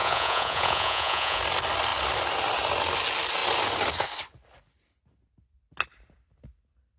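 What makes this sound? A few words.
chainsaw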